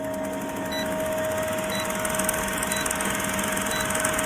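Old film-projector countdown effect: a steady fast mechanical rattle with hiss and a low steady hum, and a short high beep once each second as the leader counts down.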